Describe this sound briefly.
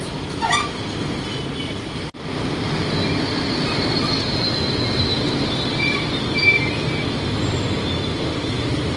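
Steady rumble of busy road and rail traffic.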